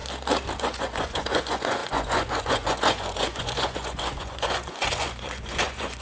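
Knife sawing through the very crisp crust of a freshly baked, still-warm pot-baked loaf: a dense run of crunching crackles with each stroke.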